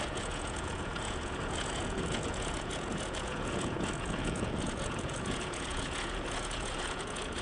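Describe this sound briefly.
Recumbent trike rolling over cobblestones: a steady rattling rumble of the tyres and frame on the stones.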